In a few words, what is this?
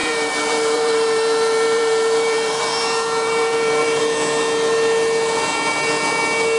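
table saw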